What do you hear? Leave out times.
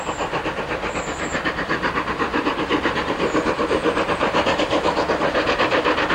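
GWR 5700 class 0-6-0 pannier tank steam locomotive No. 5775 working hard with a train of coaches. Its exhaust beats come in a fast, even rhythm and grow steadily louder as it approaches.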